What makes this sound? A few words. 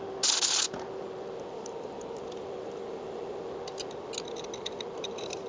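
air blow gun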